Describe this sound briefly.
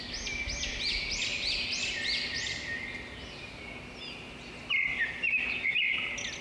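Songbirds chirping.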